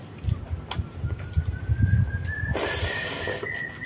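A hand squishing and mixing panta bhat, soaked rice in water, in a steel bowl, with a wet hissing squelch in the last second or so. A thin whistle-like tone rises slowly in pitch for about three seconds behind it.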